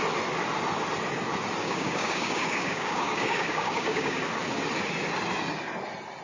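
Indian Railways passenger coaches running past at speed close to the track: a loud, steady clatter of wheels on the rails that falls away about five and a half seconds in.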